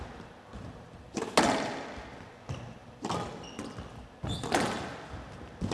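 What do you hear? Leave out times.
Squash rally.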